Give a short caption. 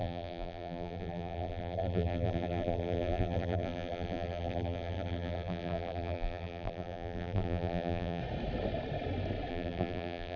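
Engine drone heard underwater, steady.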